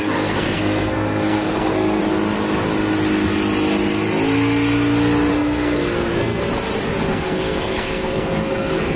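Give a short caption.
Motorboat engine running under way.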